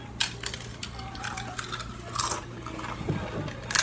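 Pringles potato chips being bitten and chewed: a few faint, sharp crunches, the loudest near the end.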